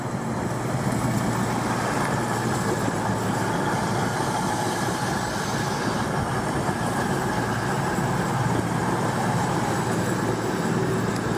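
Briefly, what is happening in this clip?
Voyager diesel-electric trains passing close by at speed.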